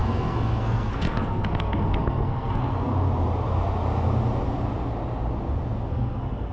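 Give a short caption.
Road traffic: cars driving along the street, a continuous rush of engine and tyre noise that rises and falls as vehicles pass.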